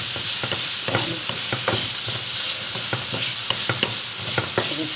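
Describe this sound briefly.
Meat sizzling in oil in a frying pan, a steady hiss, while a wooden spatula stirs it, with many short clacks and scrapes of the spatula against the pan.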